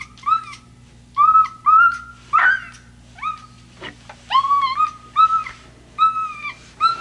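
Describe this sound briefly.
A string of short, high, bending chirp calls from monkeys.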